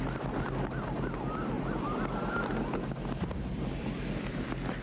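Police motorcycle running at high speed, with heavy wind rushing over the helmet-camera microphone. A siren sweeps rapidly up and down about twice a second and stops about halfway through.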